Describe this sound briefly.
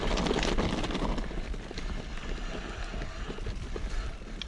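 Mountain bike descending a rough trail: tyre noise over gravel and rock with frequent rattles and knocks from the bike, and a steady low buffeting of wind on the microphone.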